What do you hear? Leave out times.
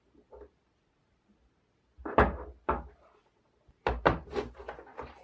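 Steel jack hammer parts, the connecting rod and piston, being handled and knocked against a wooden workbench. It comes as a run of sharp knocks and clacks.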